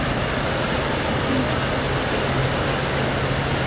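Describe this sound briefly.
Heavy monsoon rain pouring down steadily, an even rushing hiss.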